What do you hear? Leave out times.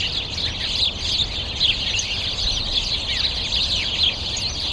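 A flock of small birds chirping and chattering continuously, many short, high, overlapping chirps with no pause, over a steady low background rumble.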